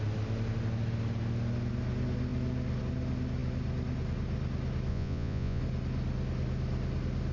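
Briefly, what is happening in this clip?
Ski boat's engine running steadily under way, with water rushing and spraying along the hull.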